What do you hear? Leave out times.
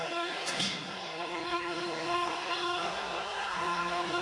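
A few light handling clicks.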